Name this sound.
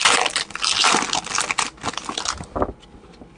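card pack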